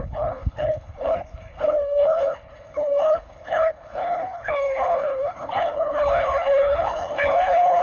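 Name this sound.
dog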